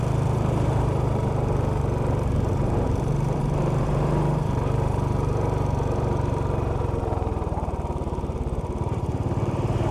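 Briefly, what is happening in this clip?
Royal Enfield Classic 500's single-cylinder engine running as the motorcycle is ridden downhill.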